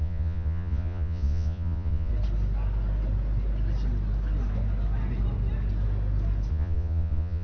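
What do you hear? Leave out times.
Canal tour boat's motor running with a steady low hum, heard inside the passenger cabin, with passengers' voices in the background.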